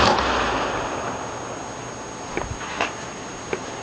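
Electric fan running with a steady rush of air, switched off with a click just after the start. The noise dies away over about a second as the blades spin down, and a few light clicks and taps follow.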